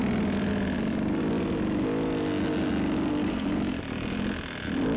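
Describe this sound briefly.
Dirt bike engines. A KTM 50 mini bike's small two-stroke engine runs at steady revs.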